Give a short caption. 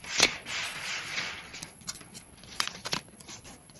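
Paper and a folded banknote being handled close up.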